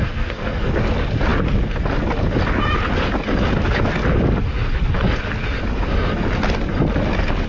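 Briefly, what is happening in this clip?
Wind buffeting the action-camera microphone while the Deviate Claymore mountain bike's tyres run over dirt and rock, with constant rattles and knocks from the bike on the rough descent.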